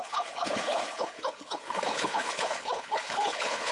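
Shallow stream water splashing and sloshing as hands thrash and grab at a fish, with many short, quick splashes. Short high voice sounds come and go over it.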